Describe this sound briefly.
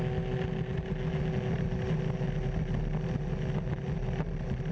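Stand-up jet ski engine opened to full throttle.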